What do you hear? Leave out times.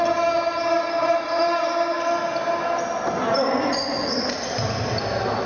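Indoor basketball game in an echoing gym: a ball bouncing on the hardwood floor and players calling out.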